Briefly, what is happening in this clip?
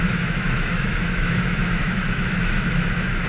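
A vehicle's engine running steadily as it drives at speed over a snow-covered track.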